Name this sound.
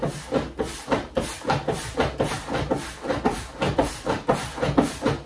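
foot pump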